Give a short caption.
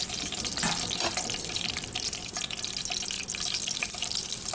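Tempering seeds sizzling and crackling in hot oil in a pot: a steady hiss with many small pops as the spices fry.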